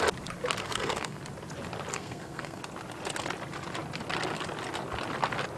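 Clear plastic fish weigh-in bag crinkling and rustling in short, irregular bursts as it is handled and bass are put into it.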